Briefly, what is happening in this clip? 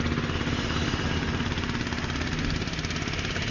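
Road traffic.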